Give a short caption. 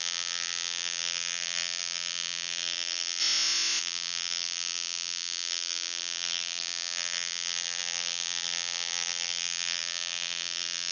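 DeWalt right-angle grinder's disc grinding the cutting edge of a steel Oregon G6 Gator mulching lawnmower blade to sharpen it: a steady, hissing grind of abrasive on steel.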